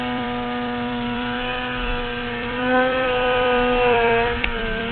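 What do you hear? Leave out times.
Turbocharged 2008 Polaris Dragon 800 snowmobile's two-stroke twin revving up and down in a series of quick throttle blips.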